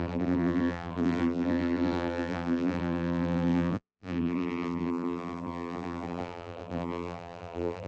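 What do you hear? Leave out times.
Dirt bike engine revving up and down as the throttle is worked over trail terrain, its pitch rising and falling repeatedly.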